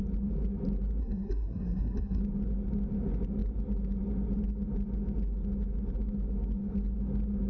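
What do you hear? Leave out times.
Underwater sound near the surface: a boat engine's steady drone with water rushing.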